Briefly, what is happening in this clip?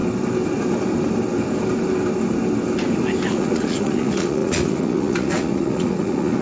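Cordless drill with a small twist bit boring centre holes into the ends of a firewood blank, marking its centres for mounting on a lathe. It comes in a few short bursts.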